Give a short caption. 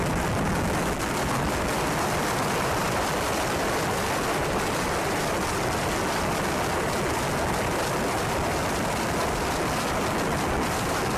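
Continuous barrage of Kerala vedikettu fireworks: rapid firecracker blasts and ground shells going off so closely together that they merge into one loud, unbroken din, with no pause.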